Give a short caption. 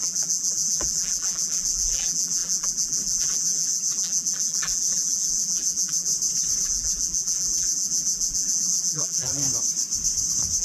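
Loud, steady insect chorus.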